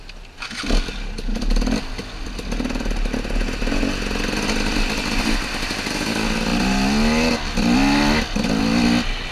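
Dirt bike engine pulling through a muddy water crossing, with water splashing. About six to nine seconds in it revs up three times in quick rising surges, then drops back and quietens near the end.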